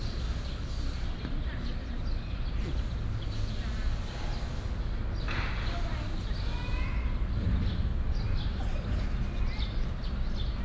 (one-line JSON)
{"title": "Sec., Daren Rd., Dacun Township - in the Park", "date": "2017-04-06 14:05:00", "description": "in the Park, sound of the birds, Traffic sound, Children's play area", "latitude": "23.99", "longitude": "120.54", "altitude": "24", "timezone": "Asia/Taipei"}